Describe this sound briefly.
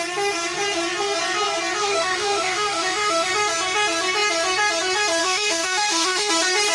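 Bus air horns sounding continuously, a rapid run of changing horn notes repeated over and over like a tune, with the pattern changing several times.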